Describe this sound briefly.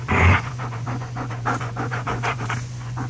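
Young wolfdog panting rapidly and hard during rough play, with a few short, louder noises in between.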